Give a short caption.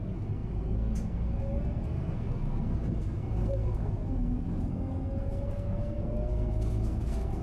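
Scania K230 city bus's diesel engine running.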